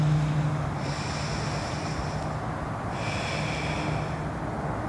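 Slow breaths drawn in and out through one nostril, the other held shut with a finger, during alternate nostril breathing. The air hisses through the nose in stretches of one to two seconds with short pauses between them, over a steady low hum.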